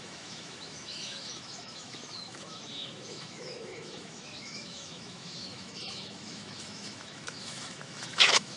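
Small birds chirping over a low steady hum of background noise. About a second before the end there is one brief, loud scuffing rustle.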